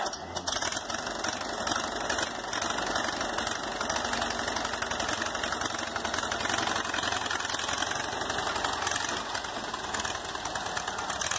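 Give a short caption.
Farmall C tractor's four-cylinder gasoline engine running as the tractor drives off, fading slowly as it moves away. Its governor spring is newly fixed, and the owner reports one valve is still sticking but slowly freeing up.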